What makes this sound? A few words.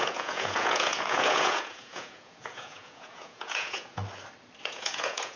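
plastic bag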